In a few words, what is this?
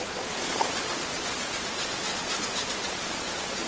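paintbrush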